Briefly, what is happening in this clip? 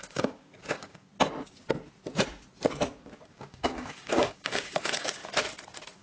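A steady run of light knocks and clacks as things are set into and moved about in clear plastic organizer boxes, including eggs placed one at a time into a plastic egg tray.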